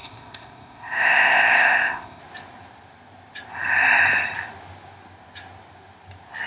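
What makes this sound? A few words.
breathing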